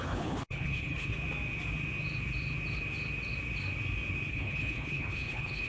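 Night insects chirping: a steady high cricket trill, with a second insect adding short, even chirps about three half a second in two runs. The sound starts after a brief break in the audio just under half a second in.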